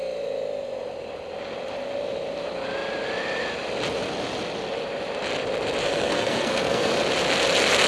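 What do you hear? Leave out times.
A motorcycle engine pulling away.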